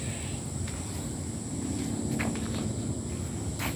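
Outdoor ambience: a steady high-pitched insect drone over low background rumble, with a couple of short clicks from the phone being moved about.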